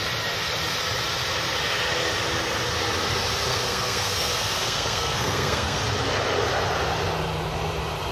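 Boeing 757's twin jet engines at takeoff power as it rolls, lifts off and climbs away. The loud, steady roar peaks about six or six and a half seconds in, then loses its hiss and begins to fade as the aircraft climbs out.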